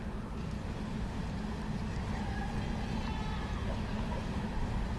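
Steady static noise in the recording: an even hiss with a heavier low rumble, unchanging throughout.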